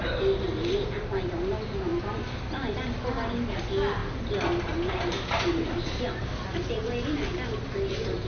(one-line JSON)
{"title": "Ruifang St., Ruifang Dist., New Taipei City - Vendors", "date": "2012-06-05 14:26:00", "description": "Vendors, Traffic Sound, in a small alley\nSony PCM D50+ Soundman OKM II", "latitude": "25.11", "longitude": "121.81", "altitude": "60", "timezone": "Asia/Taipei"}